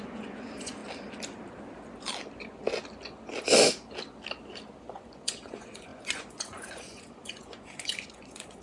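Close-miked chewing of roasted beef bone marrow: soft, wet mouth sounds and small clicks, with one short louder noise about three and a half seconds in.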